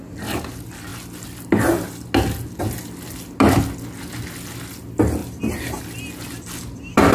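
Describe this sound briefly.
Wooden spatula scraping and knocking against a pan as cooked spaghetti is tossed and stirred, in scattered separate strokes.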